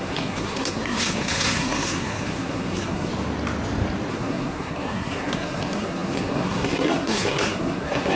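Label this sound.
chewing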